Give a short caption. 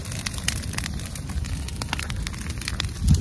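A brushwood fire of dry thorny branches crackling, with many sharp pops throughout. Wind rumbles on the microphone.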